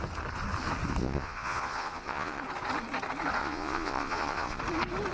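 Downhill mountain bike riding fast over a loose, rocky trail: tyres crunching and skittering over stones and the bike rattling over the rough ground, with wind noise on the microphone.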